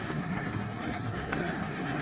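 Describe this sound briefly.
Rockwell Delta 15-665 drill press running under its three-phase motor, with a steady mechanical hum and whine from the variable-speed spindle drive.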